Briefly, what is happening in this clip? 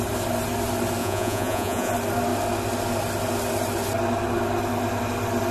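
Wood lathe running steadily with an even motor hum as it spins a wooden vase for wax finishing.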